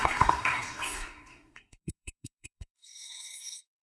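Applause fading out over the first second and a half, then a stopwatch logo sting: about six quick ticks followed by a short, bright ringing chime.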